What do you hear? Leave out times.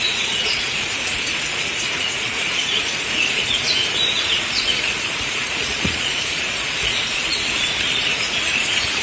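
Storm runoff from a flash flood rushing steadily through a small creek channel, with birds chirping.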